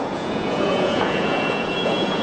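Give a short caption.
A New York City subway train running on the rails, with thin high-pitched wheel squeal over the running noise.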